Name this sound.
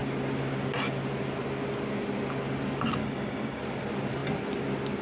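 simmering skillet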